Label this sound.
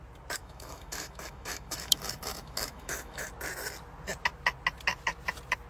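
laughter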